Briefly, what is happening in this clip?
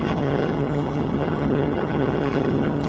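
Car driving at highway speed, heard from inside the cabin: steady road and engine noise with a constant low hum.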